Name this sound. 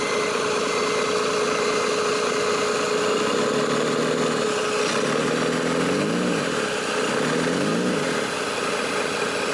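RC truck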